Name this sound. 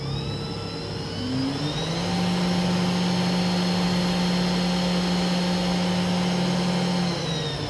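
spindle motor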